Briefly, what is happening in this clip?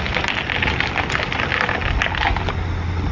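Trunk bag being handled on the bike's rack.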